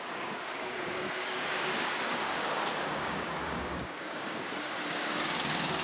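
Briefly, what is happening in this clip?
Several diesel tractor engines running close by as a column of tractors idles and creeps forward, a steady mixed engine drone with road noise.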